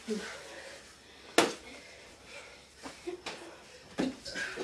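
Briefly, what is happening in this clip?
People wrestling in play: scuffling, slaps and bumps mixed with laughter and shouts, in a small room's echo.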